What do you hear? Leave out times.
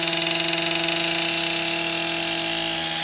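STIHL TS 800 two-stroke cut-off saw running at a lower speed.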